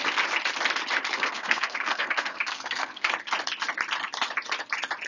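A small audience applauding, with one pair of hands clapping close by.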